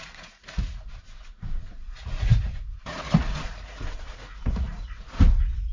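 Hard-frozen food packages being lifted out of a chest freezer and set into fabric bins: crinkling plastic wrap between several dull knocks of frozen packages against each other and the bins.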